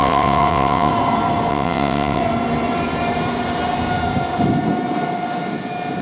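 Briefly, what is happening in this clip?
Japanese level-crossing warning bell ringing steadily while Kintetsu electric trains pass.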